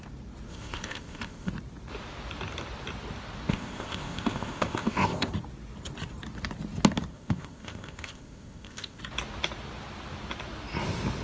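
Plastic parts of a Transformers action figure clicking and snapping faintly as they are pushed and pegged into place during its transformation into car mode, scattered clicks through the whole stretch.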